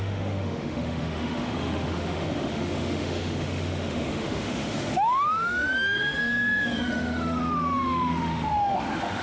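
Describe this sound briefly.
Fire truck's heavy engine running.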